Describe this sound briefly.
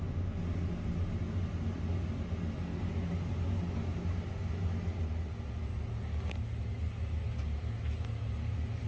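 John Deere 410K backhoe's diesel engine running, heard from inside the cab as a steady low hum.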